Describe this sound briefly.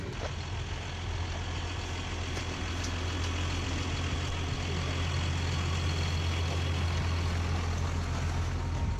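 A John Deere tractor's diesel engine running as it passes close by towing a large trailer. There is a steady low hum with a faint high whine over it. It grows louder as the tractor draws level.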